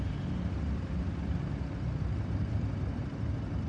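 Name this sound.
jet airliner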